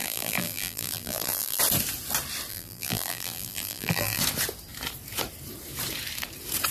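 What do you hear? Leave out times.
Plant stems snapped off by hand amid rustling foliage: irregular tearing and crackling.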